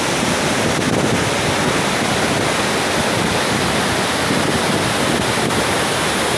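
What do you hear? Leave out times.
Waterfall water rushing over tiered cascades, a steady, even wash of noise.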